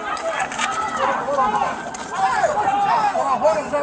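Several voices shouting over one another at a distance from the microphone, with a few light clicks and clatters.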